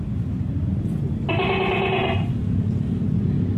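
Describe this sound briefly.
Tokay gecko calling.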